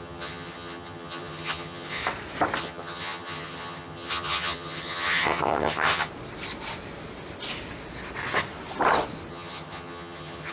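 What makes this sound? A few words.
book pages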